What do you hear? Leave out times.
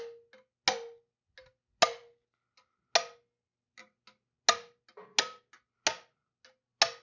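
Hammer striking a steel piston pin held on the valve spring retainers of a 6.7L Cummins cylinder head.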